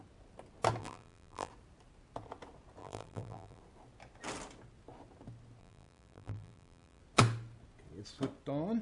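Hollow plastic knocks, clunks and rubbing as a plastic coolant reservoir tank is pushed and worked by hand into its mount in a Jeep engine bay, at irregular intervals, with the loudest clunk past the middle and a sharp click near the end.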